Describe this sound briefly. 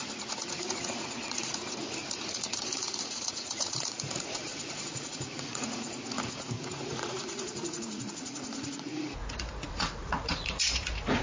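Hand ratchet wrench clicking in long runs of fast ticks as the gearbox casing bolts are spun out one after another.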